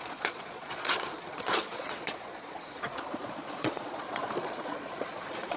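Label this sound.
clicks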